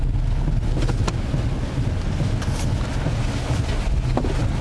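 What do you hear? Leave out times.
Violent storm wind buffeting the car and microphone: a loud, steady low rumble, with a few sharp knocks against the car.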